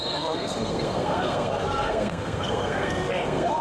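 A football struck once with a sharp thud about two seconds in, over players and spectators calling out on the pitch. A thin high tone sounds through the first second.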